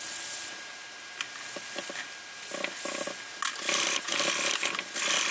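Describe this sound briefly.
Wet sponge scrubbing a rusty chrome-plated metal trim piece soaked in cola.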